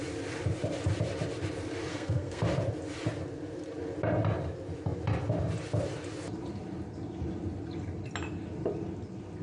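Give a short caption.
A sponge scrubs a wooden cutting board in a kitchen sink, with several sharp knocks of the board against the sink.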